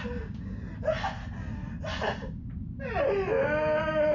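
A young man laughing uncontrollably: three sharp, breathy gasps about a second apart, then a long, high, drawn-out laugh starting about three seconds in.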